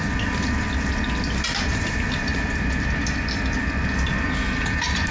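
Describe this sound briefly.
Pumpkin balls deep-frying in hot oil: a steady sizzle full of small crackles.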